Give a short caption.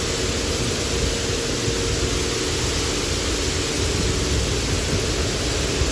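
High-pressure water jets of a Mark VII touch-free car wash spraying over a car, a steady hiss of spray.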